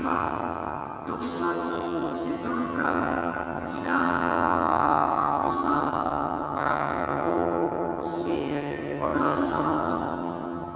Prague, Czech Republic - Church of st. Antonin at Strossmayer square
Early evening at the Square of Strossmayer, in front and inside of the church of St Antonín Paduánský, The church was founded in the beginning of 20th century. First official name in 1908 was Bubenské Square, however was called In front of the church.